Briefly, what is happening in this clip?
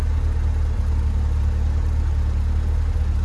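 Tofaş Şahin with an SS Magnum aftermarket exhaust cruising at steady throttle, heard from inside the cabin: a low, even exhaust drone with road noise.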